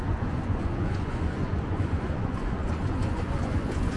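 Steady city street noise from road traffic, with a heavy low rumble.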